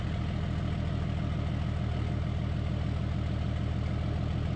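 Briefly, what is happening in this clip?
6.7-litre Cummins turbo-diesel inline-six, breathing through a 5-inch straight-pipe exhaust with no muffler, starts with a short loud burst and settles into a steady, deep idle.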